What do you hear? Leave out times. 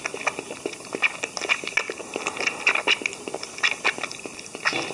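A month-old masked palm civet kit suckling from a small feeding bottle: rapid, irregular wet clicks and smacks of its mouth working the teat.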